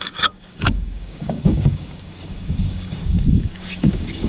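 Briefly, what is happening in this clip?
Kayak being paddled.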